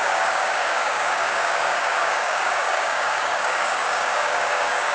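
A steady, even high-pitched hiss with no other events in it.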